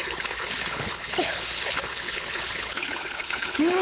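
Shallow stream water splashing and trickling as hands work in it, with a few small sharp splashes. Near the end a brief voice rises and falls in pitch.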